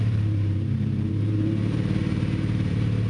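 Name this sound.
car exhaust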